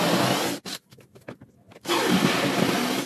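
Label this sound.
drill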